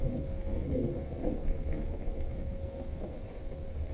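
Steady low rumble of wind and water around a canoe on open water, with a thin, steady hum and a few soft handling sounds from fishing gear in the first second or so.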